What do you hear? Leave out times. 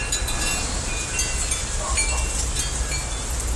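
Chimes ringing in scattered, irregular short high notes over a low steady rumble.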